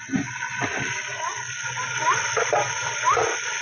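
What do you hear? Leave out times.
Onions frying in hot oil in an aluminium pot over a wood fire.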